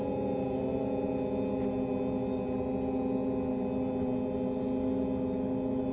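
Steady ringing drone of a meditation gong, several tones held without a break, with faint high shimmers now and then.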